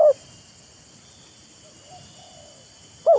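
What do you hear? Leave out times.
Spotted dove cooing.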